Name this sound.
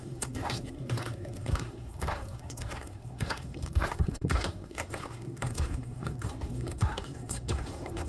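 water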